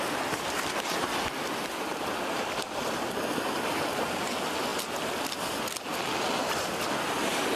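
Sea surf washing against a rocky shore: a steady rushing noise, with a few light clicks.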